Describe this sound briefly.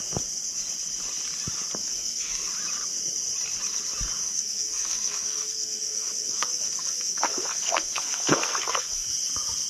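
Steady high insect drone.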